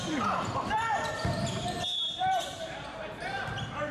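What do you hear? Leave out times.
Basketball game in a gym: a ball bouncing on the hardwood court amid overlapping shouts and chatter from players and spectators, echoing in the large hall.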